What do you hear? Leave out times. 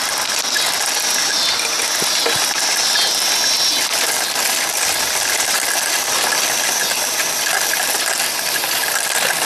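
Bicycle being ridden on an asphalt path: steady wind and tyre noise.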